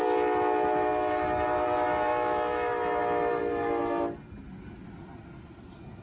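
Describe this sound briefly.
Freight locomotive's air horn sounding as the train approaches: one long blast, five short blasts.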